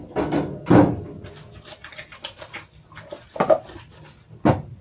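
Plastic cups and dishes knocking against a wire dish rack and a basin as they are washed and set down: a few separate clatters, the loudest about a second in.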